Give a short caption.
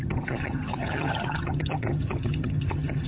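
Underwater sound picked up by a camera in its housing in the sea: a steady, muffled low rumble of moving water with scattered sharp clicks and crackles throughout.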